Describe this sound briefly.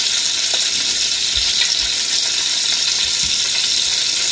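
Chicken pieces sizzling steadily as they brown, searing on one side in a 6-quart enameled cast iron Dutch oven.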